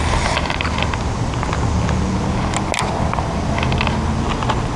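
Handling noise from a baitcasting rod and reel during a cast and retrieve: scattered light clicks, with one sharp click about three seconds in.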